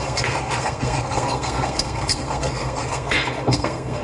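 A kitchen knife striking a cutting board while carrots are chopped: a few separate chops, two close together past the middle, over a steady low hum.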